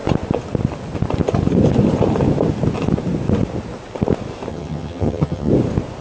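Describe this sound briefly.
Bicycle jolting over rough, cracked sea ice.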